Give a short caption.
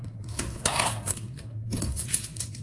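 A ring of keys jangling and clicking as a key is worked in a brass deadbolt lock.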